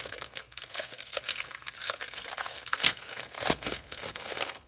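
Thin clear plastic sleeve crinkling as it is handled and pulled open by hand, in a run of irregular crackles with a louder crinkle about three seconds in.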